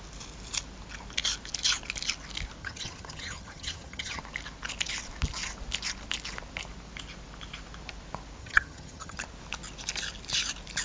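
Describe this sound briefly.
Shih Tzu crunching and chewing pieces of raw apple: quick runs of crisp, wet crunches in clusters, with a couple of short pauses between mouthfuls.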